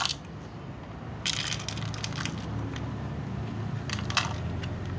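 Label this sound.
cat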